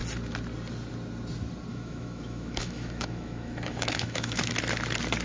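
Clear plastic fish shipping bags crinkling as they are handled and pressed, in scattered crackles that come thicker near the end, over a steady low hum.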